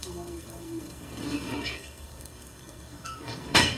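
A bread roll toasting in olive oil in a frying pan, the oil frying quietly, with one sharp clank of kitchenware near the end.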